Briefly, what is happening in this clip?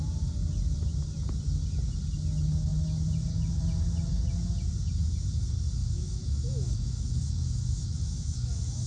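Crickets and other insects chirping in a steady high trill over a low steady rumble.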